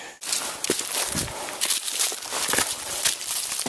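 Footsteps of a backpacker walking on a forest trail strewn with dry leaves: irregular steps with sharp crackles.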